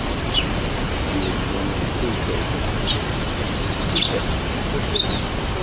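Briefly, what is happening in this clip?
Small songbirds calling: scattered sharp high chip notes throughout.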